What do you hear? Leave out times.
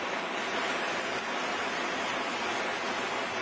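Muddy stormwater runoff rushing and churning through a rocky ravine channel past stone-filled wire gabions, a loud steady rush of water in high flow after a hard rain.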